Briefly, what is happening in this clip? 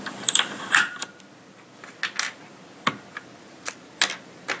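Plastic keycaps being pushed straight down onto a mechanical keyboard's key switches: a run of irregular clicks and snaps.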